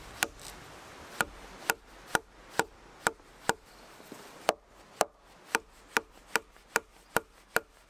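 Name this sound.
wood chopping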